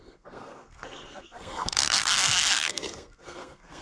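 Handling noise of a fishing reel and rod being worked, with a jacket sleeve scraping against the microphone; an uneven rustle that swells loudest for about a second midway.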